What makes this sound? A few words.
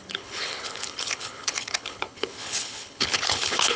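pouring liquid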